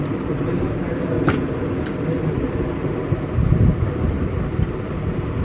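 A few light clicks from handling a laptop's plastic case and parts during disassembly, the sharpest about one and a half seconds in, over a steady low background rumble.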